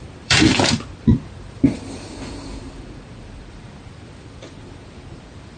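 Plastic model-kit sprues being handled: a short rustle and clatter about half a second in, then two light clicks of plastic on plastic, after which only quiet room tone.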